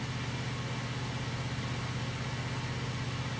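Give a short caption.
A steady low machine hum that holds without change.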